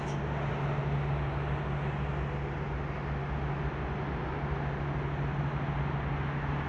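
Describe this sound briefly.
Boeing 787-8's Rolls-Royce Trent 1000 turbofan engines running at low taxi power as the airliner rolls slowly past: a steady jet rush with a low hum.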